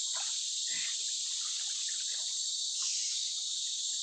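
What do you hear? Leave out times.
Steady, high-pitched chorus of forest insects, the loudest sound throughout, with soft splashes and trickles of water as hands scoop from a shallow stream.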